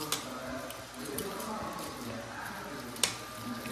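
A metal spoon stirring thick batter in a stainless steel bowl, with a few sharp clinks of the spoon against the bowl, the loudest near the end, over a background voice.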